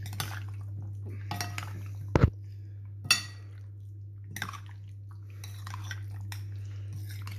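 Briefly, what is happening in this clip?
Metal spoon stirring marinated chicken pieces in a glass bowl: irregular clinks and scrapes against the glass.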